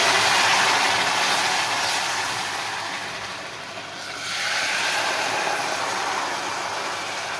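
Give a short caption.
Hot sugar syrup hitting semolina toasted in butter, sizzling loudly as it is poured in and stirred with a wooden spoon.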